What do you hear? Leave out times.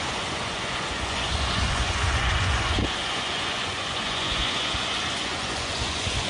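Heavy rain pouring down steadily, a dense even hiss.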